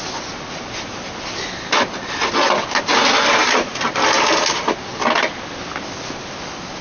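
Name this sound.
snow shovel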